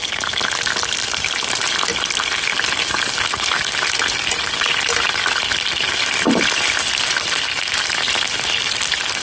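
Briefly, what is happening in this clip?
Food frying in oil in a pan.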